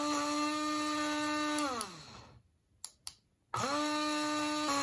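BlendJet rechargeable portable blender motor running with a steady whine for about two seconds, then winding down to a stop as it churns a thick chutney mix with little water. Two sharp clicks of its button follow, and the motor starts up again near the end.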